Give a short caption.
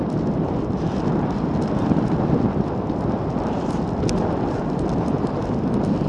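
Steady, loud wind rush buffeting the microphone of a bicycle-mounted action camera at about 40 km/h, mixed with the bike's tyre and road noise.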